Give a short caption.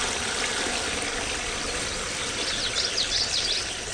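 Evapo-Rust rust remover poured from a plastic jug into a plastic bag over rusted sewing machine parts, filling it to soak them.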